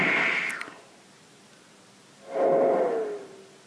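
Serge modular New Timbral Oscillator frequency-modulated by the Dual Random Generator's timing-pulse noise: a band of noise centred on the oscillator's pitch. It sounds twice with a silent gap between. The first burst sits high; the second is lower, with a faint pitch sliding slightly down inside the noise.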